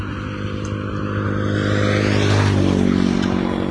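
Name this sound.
boat engine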